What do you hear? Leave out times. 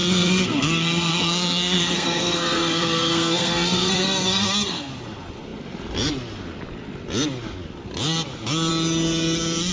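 Bartolone-modified Rovan 45cc reed-case two-stroke engine with a Bartolone tuned pipe, in a Losi 1/5-scale monster truck, running at high revs.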